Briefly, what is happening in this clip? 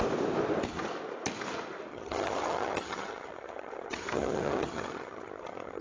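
Aerial fireworks bursting in quick, irregular succession.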